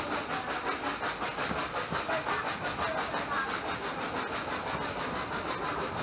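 Narrow-gauge train running along the line, heard at the side of a carriage: wheels and carriage rattling over the track with a fast, even pulsing.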